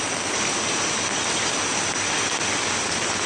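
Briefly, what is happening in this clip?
Steady rain falling, with scattered heavier drops landing at irregular moments, and a thin steady high-pitched tone underneath.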